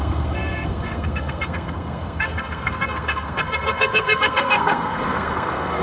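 A vehicle horn tooting in a rapid string of short beeps, faint at first and loudest about three and a half to four and a half seconds in, over the rumble of passing traffic.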